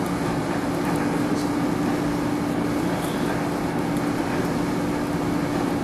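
Steady room noise: a soft even hiss with a constant low hum, and a few faint ticks.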